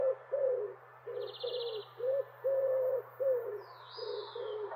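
Bird calls: a run of short, low hooting notes at about two a second, with a brief high buzzy trill about one and a half seconds in and a high falling whistle about four seconds in.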